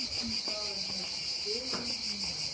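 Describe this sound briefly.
Insects chirring in a steady, continuous high-pitched drone that never lets up.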